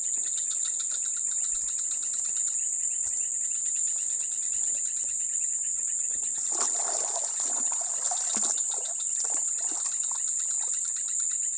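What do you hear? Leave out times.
Steady high-pitched insect chorus that runs on without a break.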